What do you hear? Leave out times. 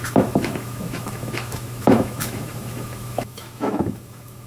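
Tableware sounds of eating with wooden chopsticks.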